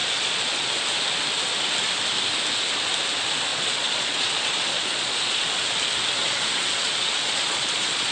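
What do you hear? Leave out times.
Steady rain falling through tree leaves: an even, unbroken hiss of downpour.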